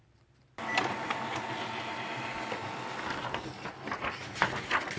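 Epson WF-2860 inkjet printer starting up suddenly about half a second in and running its print head and paper feed as it prints a nozzle check pattern. A few sharp clicks and knocks come near the end.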